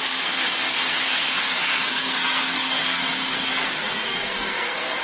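A small blower motor running, a steady, even whooshing hiss.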